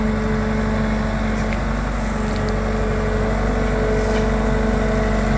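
Bobcat T66 compact track loader's diesel engine running steadily at a constant throttle, a continuous even drone, as the loaded machine moves forward.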